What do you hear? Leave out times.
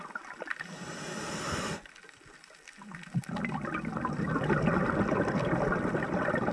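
Scuba diver breathing through an open-circuit regulator underwater.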